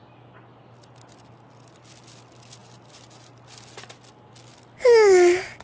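A single voice's short, untranscribed exclamation about four and a half seconds in, sliding down in pitch and lasting under a second, after a stretch of near-quiet with faint clicks.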